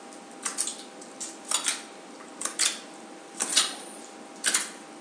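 A woman making five sharp tongue clicks, about one a second: the whole tongue pressed to the palate and pulled away with a sucking 'tsk', the 'sound for teeth' of a healing-sounds practice.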